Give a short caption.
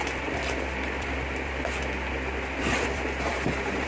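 Cardboard shipping box being handled and pried open: irregular short crackles and clicks of cardboard and packing tape, over a steady background hiss.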